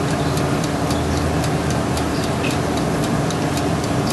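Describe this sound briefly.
Turbo convection oven running: a steady fan hum with a dense, rapid fine ticking over it.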